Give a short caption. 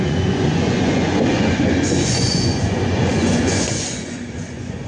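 PKP Intercity passenger coaches rolling past as the train pulls out, wheels rumbling on the rails with a few clacks over rail joints. Early on, the electric locomotive's whine rises slightly in pitch and fades.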